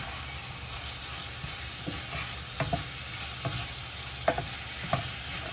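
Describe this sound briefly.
Chicken strips and onion sizzling in olive oil in a stainless steel skillet, with a steady high hiss. A spatula stirs them, scraping and clicking against the pan at irregular moments.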